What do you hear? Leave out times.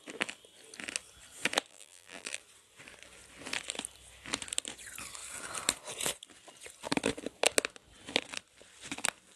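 Close-up crunching and chewing of roasted clay: bites break off pieces of a small clay pot (gullak) coated in wet clay slip.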